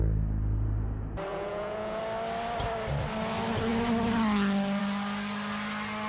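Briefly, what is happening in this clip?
Rally cars going by at speed, one after another, engines revving high and climbing through quick upshifts.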